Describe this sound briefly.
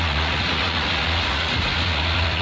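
A compressor running with a steady low hum.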